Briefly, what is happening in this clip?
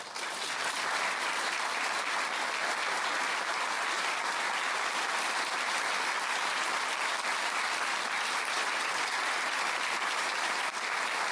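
Audience in an auditorium applauding.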